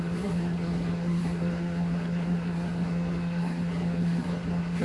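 Steady low machine hum, one unchanging tone, with a faint hiss beneath it.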